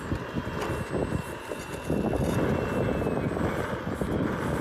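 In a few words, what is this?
RC wheel loader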